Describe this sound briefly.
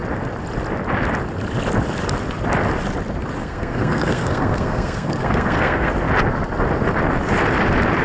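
Wind buffeting the microphone over choppy water, with waves splashing against the hull of a Hobie Pro kayak in surges.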